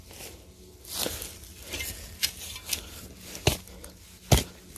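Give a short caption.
Birch roots cracking and tearing out of the soil under a winch's pull: irregular sharp snaps, a few of them loud, over a steady low hum.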